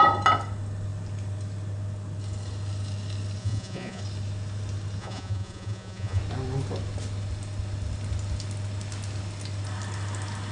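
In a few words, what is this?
frying pan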